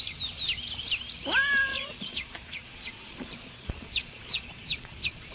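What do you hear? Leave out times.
Baby chicks peeping.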